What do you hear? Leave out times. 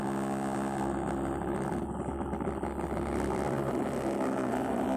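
Small vibration motor of a capacitor-powered toy helicopter running, a steady low buzzing hum that starts at once and grows slightly louder as the wire-legged body shakes on cardboard.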